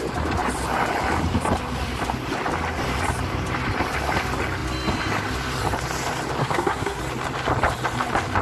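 Small open motorboat under way: its engine runs steadily under the splash and rush of water along the hull, with wind buffeting the microphone.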